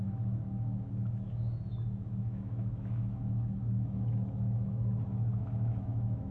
Okishimacho, Omihachiman, Shiga Prefecture, Japan - Airplane and Boat at Lake Biwa near Okishima
Small airplane and fishing boat recorded from the shore of Lake Biwa along Shiga Roiute 25 in Okishima-cho, Omihachiman CIty, Shiga Prefecture, Japan. Recorded with an Audio-Technica BP4025 stereo microphone and a Tascam DR-70D recorder.